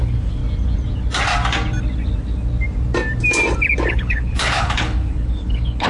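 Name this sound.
sand pouring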